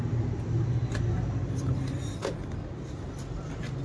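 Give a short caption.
Fresh engine oil being poured from a can into the engine's oil filler.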